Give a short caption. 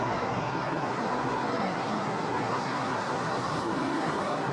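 Steady highway traffic noise, with the low hum of vehicle engines running.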